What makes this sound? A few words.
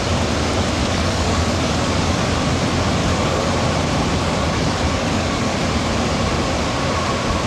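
rainstorm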